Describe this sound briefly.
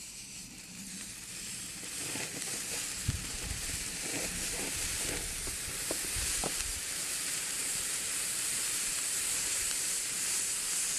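Three ice fountains (indoor spark fountains) hissing as they burn.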